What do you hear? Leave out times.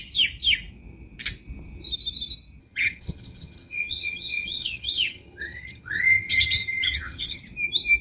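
Hill blue flycatcher (tledekan gunung) singing: bright whistled phrases mixed with quick twittering trills.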